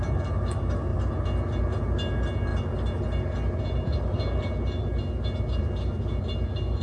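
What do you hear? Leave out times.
Diesel-hauled exo commuter train approaching the station, a steady low rumble throughout.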